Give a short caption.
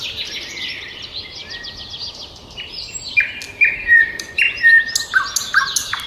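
Thrush nightingale singing.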